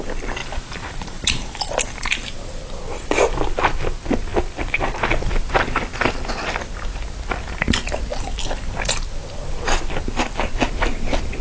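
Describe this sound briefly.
Close-miked chewing of spicy gopdori-tang, a chicken and beef intestine stew: steady wet, smacking mouth sounds with many sharp clicks as mouthfuls are chewed.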